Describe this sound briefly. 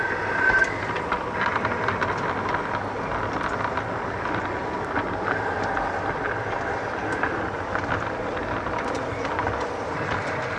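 LGB G-scale garden-railway model train running along the track, heard from on board: a steady rolling rumble with many sharp clicks from the wheels over rail joints.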